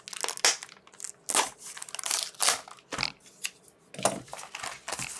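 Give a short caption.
Plastic wrapping and pack wrappers of a trading-card box being torn open and crumpled, in repeated crackling bursts.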